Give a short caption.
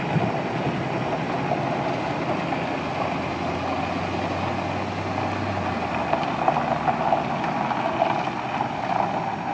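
Diesel semi-trucks towing flatbed trailers rolling slowly past one after another, engines running.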